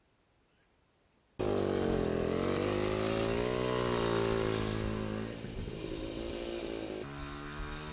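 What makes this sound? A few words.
motorcycle engine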